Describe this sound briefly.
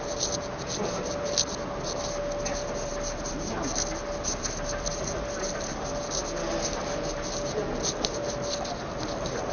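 Footsteps and light scuffing of someone walking on a tiled concourse floor, heard as frequent soft high ticks, over a steady hum.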